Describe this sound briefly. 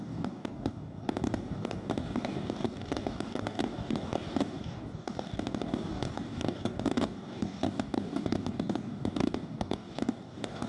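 Fireworks grand finale.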